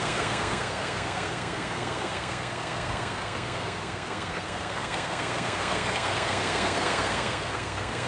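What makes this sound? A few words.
rushing noise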